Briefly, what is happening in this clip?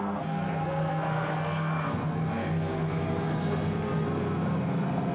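AC Cobra racing car's Ford V8 accelerating hard out of a corner.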